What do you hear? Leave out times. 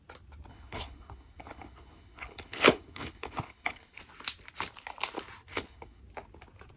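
Small cardboard minifigure boxes handled and picked at by hand: scattered taps and clicks with spells of scraping and crinkling of thin card.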